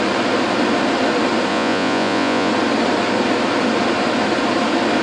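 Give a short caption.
Cooling fans of a Tektronix DPO7254 oscilloscope running while it boots: a steady whirring noise with a faint constant whine in it.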